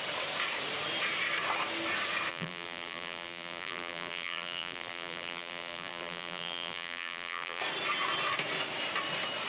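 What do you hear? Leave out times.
A large pot of rice boiling in spiced water, stirred with a metal ladle: a steady hiss of boiling with irregular scrapes and knocks of the ladle against the pot.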